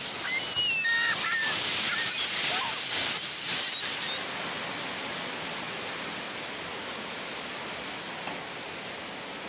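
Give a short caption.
Ring-billed gulls calling, many short high cries over a steady surf hiss.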